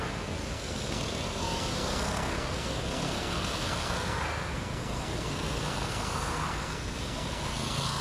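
Mini bike engines running as riders pass one after another on a dirt track, the sound swelling and fading every couple of seconds as each bike goes by.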